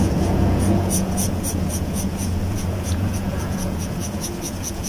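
Wooden pencil scratching on paper in quick short sketching strokes, about four a second, starting about half a second in.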